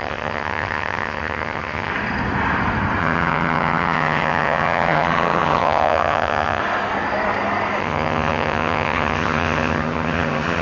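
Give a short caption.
Steady engine noise, a broad rushing drone that slowly swells and eases.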